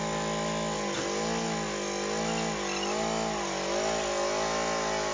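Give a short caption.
Ferrari 95RS compact tractor's 40 hp Lombardini diesel engine running steadily.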